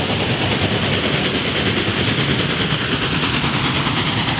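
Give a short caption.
Freight train rolling past: the steady, unbroken noise of cars going by on the rails.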